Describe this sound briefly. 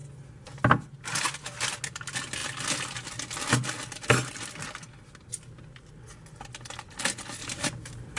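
Handling of a hand mixer's metal wire beaters and whisk: sharp clinks and taps of metal.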